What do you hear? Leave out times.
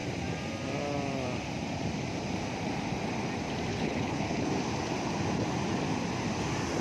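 Heavy surf breaking on a sand beach.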